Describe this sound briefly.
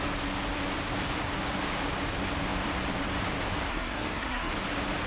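Kawasaki Ultra 300X jet ski's supercharged four-cylinder engine running steadily at cruising speed, its hum holding an even pitch under a loud rush of wind and water.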